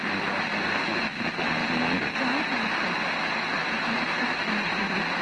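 FM radio static: a steady hiss from a car stereo tuned to a weak, fading sporadic-E skip signal, with faint wavering traces of the station's audio buried under the noise.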